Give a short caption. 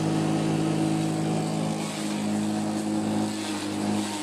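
Electric chaff cutter and grain crusher running under load, its motor humming steadily while the cutter blades chop green stalks fed into the inlet.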